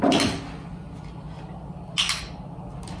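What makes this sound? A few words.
click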